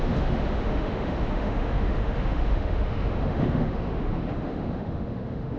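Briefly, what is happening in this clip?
Wind rushing over the microphone of a helmet-mounted action camera on a moving electric scooter, with a low rumble of road and traffic noise.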